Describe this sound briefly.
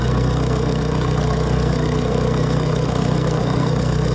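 Nuffield tractor engine running steadily as the tractor drives along, heard from the bonnet right beside its upright exhaust pipe; the engine note stays even throughout.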